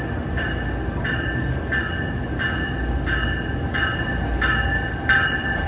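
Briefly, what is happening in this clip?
NJ Transit multilevel push-pull train arriving at a station platform, cab car first, with low wheel and motor rumble.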